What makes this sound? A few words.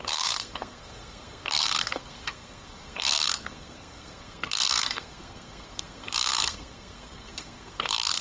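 ratchet wrench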